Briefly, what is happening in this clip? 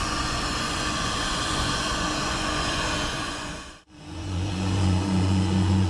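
Airport apron noise: steady whine and drone of parked aircraft and ground equipment running.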